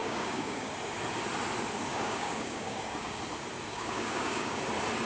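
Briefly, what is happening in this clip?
Tobu 50000 series electric commuter train running through a station without stopping, its wheels on the rails.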